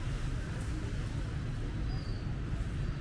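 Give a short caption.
Steady city road traffic: cars running past in a continuous low rumble.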